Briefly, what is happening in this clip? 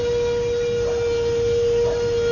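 Dremel rotary tool running at a steady high speed with a high-pitched whine.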